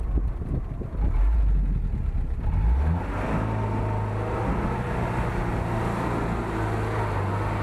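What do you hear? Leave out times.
UAZ-469 engine revving under load as the vehicle claws up a steep dirt bank.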